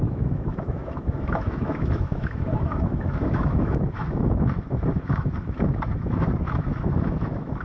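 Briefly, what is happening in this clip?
RS Aero sailing dinghy moving through choppy water, its hull rushing and slapping through the waves, with wind buffeting a deck-mounted action camera's microphone.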